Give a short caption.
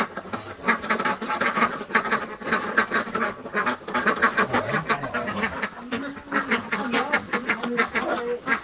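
Animal calls, many in quick succession, with a few brief lulls.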